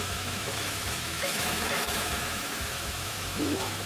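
Marinated beef short ribs sizzling steadily as they sear on a hot gas grill grate, just after being flipped. Metal tongs add a few brief louder scrapes about halfway through.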